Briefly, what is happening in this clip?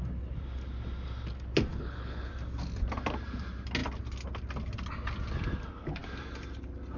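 Knocks and clatter of fishing gear on a fiberglass boat deck as a red snapper is unhooked in a landing net, over a steady low rumble.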